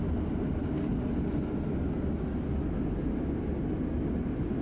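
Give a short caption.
Steady low rumble of a double-decker bus's engine and running gear, heard from inside on the upper deck.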